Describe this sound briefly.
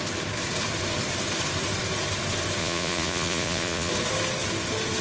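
Eggplant and minced meat sizzling steadily in a hot wok over a gas burner.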